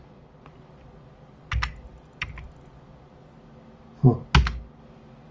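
A few sharp computer keyboard key presses and mouse clicks: a pair about two seconds in, a single one shortly after, and a louder pair about four and a half seconds in.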